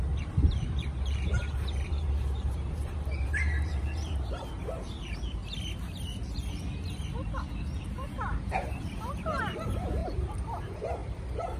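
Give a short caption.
Dogs barking and yipping now and then, in short scattered calls, over a steady low rumble.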